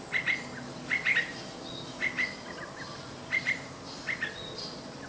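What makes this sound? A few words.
bulbul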